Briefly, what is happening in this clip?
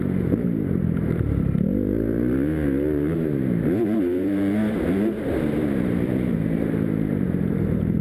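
Motocross dirt bike engine, heard from the rider's helmet, revving up and falling back again and again as the rider opens and closes the throttle and shifts around the track.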